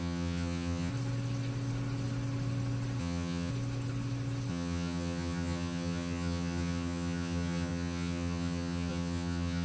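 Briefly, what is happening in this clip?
Steady low hum of reef aquarium pumps running.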